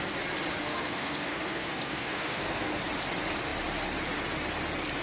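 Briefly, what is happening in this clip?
Torrential rain pouring down, with floodwater rushing through a street: a steady, dense wash of noise that does not let up.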